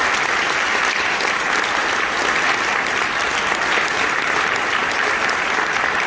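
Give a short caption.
Audience applauding steadily after an orchestral piece ends.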